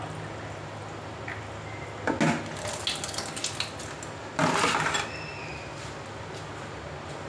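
Plastic colander holding raw chicken pieces knocking and clattering in a kitchen sink as it is picked up and moved: a sharp knock about two and a half seconds in, a few lighter knocks, then a second loud clatter about halfway through.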